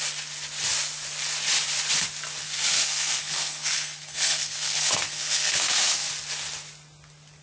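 A West Highland terrier rummaging with its nose and paws through a pile of shredded paper, the strips rustling in quick irregular bursts. The rustling stops for about a second near the end as the dog lifts its head.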